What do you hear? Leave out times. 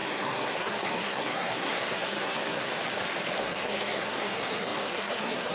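Water of a small stream running steadily, an even rush without change.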